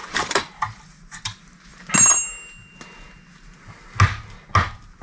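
Steel hand tools clinking and knocking against a tie rod clamped in a bench vise, as locking pliers are worked onto the tie-rod adjusting sleeve. There are scattered small clicks, one sharp metallic clank about two seconds in that rings briefly, and a couple more knocks near the end.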